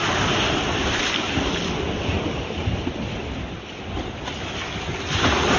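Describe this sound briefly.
Small sea waves washing and breaking against a breakwater of large rocks.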